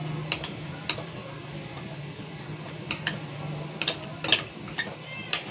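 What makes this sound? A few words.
spoon on pan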